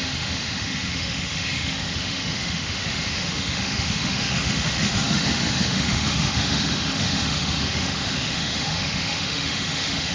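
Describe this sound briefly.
Freight train of autorack cars rolling past close by, with a steady rumble of steel wheels on the rails.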